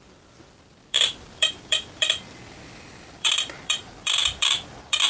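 High-voltage sparks from an ignition coil fired by an MSD 6AL multi-spark-discharge ignition box. About ten short, sharp zaps come in an irregular series, starting a little over half a second in. Each zap is several sparks in one shot, and the firing shows the box works.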